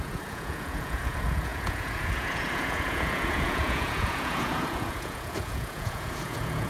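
Strong wind gusting and buffeting the microphone, a rough low rumble with a rushing hiss that swells in the middle.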